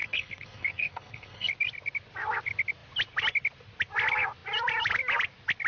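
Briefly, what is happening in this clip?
Quail calling: rapid, near-continuous strings of short, high chattering calls with only brief pauses.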